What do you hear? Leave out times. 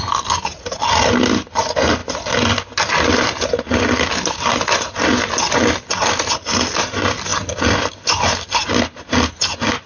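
Purple flavoured ice being bitten and chewed, a dense run of irregular crisp crunches.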